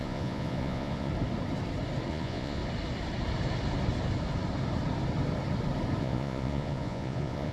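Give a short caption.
Rough sea surf, a continuous low rumble of waves washing and breaking against a breakwater of concrete tetrapod blocks.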